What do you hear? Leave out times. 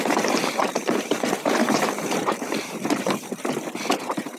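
Full-suspension mountain bike ridden over a rocky trail: tyres crunching and knocking on stones.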